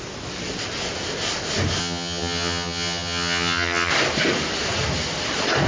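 Cloth rag wiping wood stain over white oak cabinet panels: faint rubbing swishes, strongest about three and a half and five and a half seconds in.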